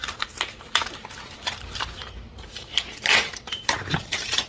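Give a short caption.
Kitchen handling sounds: scattered clicks, taps and brief rustles as food packaging and utensils are handled over a glass-top electric stove.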